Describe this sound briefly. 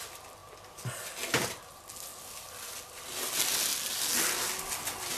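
Clear plastic film crinkling and rustling as it is pulled off a wrapped raw pork neck by hand.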